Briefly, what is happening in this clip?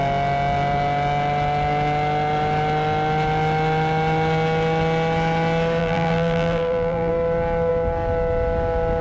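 BMW E46 M3's 3.2-litre S54 inline-six running hard near its redline, heard from inside the cabin.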